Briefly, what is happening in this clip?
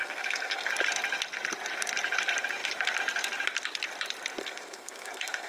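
Underwater coral-reef crackle: a dense, irregular patter of sharp clicks, typical of snapping shrimp, over a steady hiss of water.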